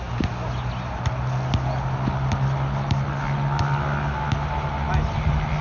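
Football kicked back and forth on grass: short sharp knocks of foot on ball, roughly every half second, over a steady low hum.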